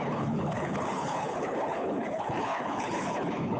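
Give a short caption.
Loud, steady, dense noise of a television action scene's sound mix: fire burning around a wrecked car.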